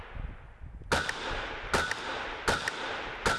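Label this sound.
rifle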